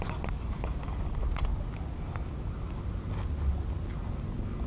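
A quick run of clicks and taps from a fishing rod and reel being handled during a cast, with one sharper click about one and a half seconds in. After that there is only a low, steady rumble.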